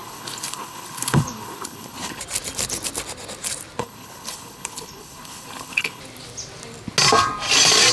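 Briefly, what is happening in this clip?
Knife blade scraping scales off a whole raw fish on a wooden chopping block: a run of quick rasping scrapes and small clicks as the scales come away.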